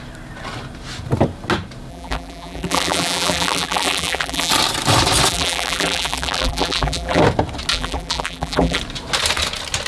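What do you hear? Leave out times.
Plastic bag of frozen berries crinkling and rustling in irregular bursts as it is handled.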